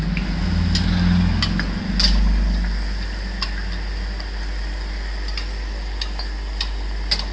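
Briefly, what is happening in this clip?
A dough basket deep-frying in a kadhai: a steady low hum and a faint sizzle of hot oil, with a perforated metal skimmer clinking against the pan in scattered sharp ticks.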